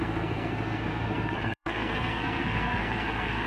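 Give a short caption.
Diesel engines of an SDLG E680F crawler excavator and a farm tractor running steadily with a low hum while the excavator digs and loads soil.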